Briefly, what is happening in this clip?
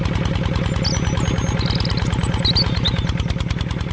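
Tractor engine running steadily with a fast, even beat, with a few short high chirps over it.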